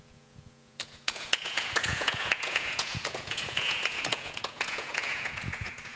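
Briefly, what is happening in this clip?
Applause: a group clapping.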